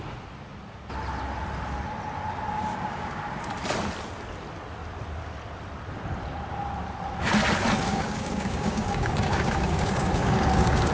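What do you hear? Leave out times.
Wire-mesh crayfish trap being handled.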